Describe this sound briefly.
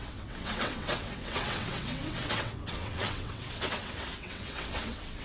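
Rustling and scattered clicks of clothes and hangers being handled, with faint voices in the background.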